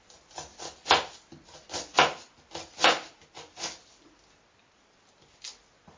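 Kitchen knife chopping an onion into medium cubes on a cutting board: a run of about a dozen uneven knife strikes against the board, starting about half a second in, then two single taps near the end.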